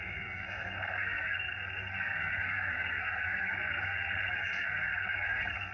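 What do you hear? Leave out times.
Xiegu X6100 HF transceiver's receiver hiss from its speaker in single-sideband mode, cut off above about 2.7 kHz, as it is tuned slowly across the 20 m band.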